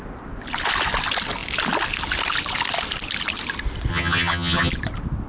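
A hooked rainbow trout splashing and thrashing at the water's surface beside the kayak as it is played in, in a run of sharp, irregular splashes. A low rumble comes in near the end.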